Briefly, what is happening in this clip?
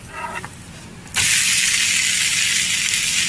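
Dosa frying on a hot tawa griddle.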